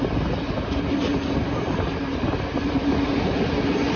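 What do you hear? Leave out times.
Train running on the line, wheels clattering over the rail joints over a steady low tone.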